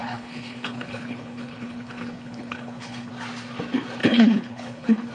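Close-miked chewing and soft mouth noises of someone eating a Big Mac and McDonald's fries, with small clicks, over a steady low hum. About four seconds in comes a brief louder voiced mouth sound.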